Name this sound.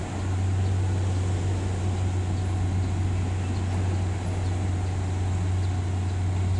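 milling machine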